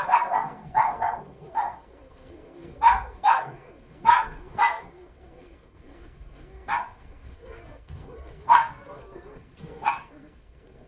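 Brittany mother dog giving short, high whining yelps, about a dozen in uneven clusters with pauses between. She is fretting while her newborn puppies are handled.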